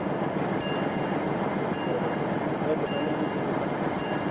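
Diesel-electric locomotive idling, a steady, even engine noise with no change in level. A short high-pitched ping repeats a little more than once a second.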